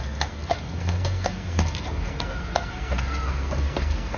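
Shod hooves of Household Cavalry horses clip-clopping at a walk on wet paving, about three or four strikes a second and thinning out towards the end, over a low rumble.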